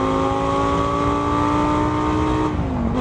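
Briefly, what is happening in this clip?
Car engine accelerating up through the gears.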